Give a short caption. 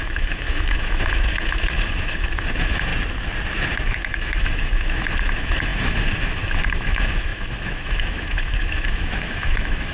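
Mountain bike rolling fast down a loose gravel track: tyres crunching over stones, with many sharp rattles and knocks from the bike as it hits rocks, over a steady high buzz and a low wind rumble on the microphone.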